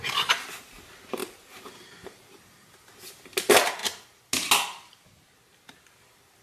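Sharp clicks, knocks and crackles of plastic kitchen containers being handled on a countertop, including a plastic whipped-topping tub; the loudest come in two clusters about three and a half and four and a half seconds in.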